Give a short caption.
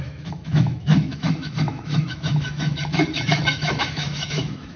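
Farrier's rasp filing a horse's hoof cast in quick, repeated back-and-forth strokes, the casting material not yet fully cured. The strokes come in runs with brief pauses between them.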